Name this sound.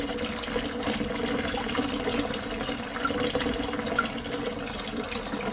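water jet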